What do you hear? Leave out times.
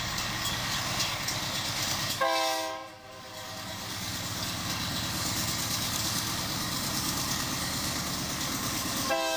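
BNSF diesel freight locomotive's air horn sounding the grade-crossing signal: two long blasts, a short one.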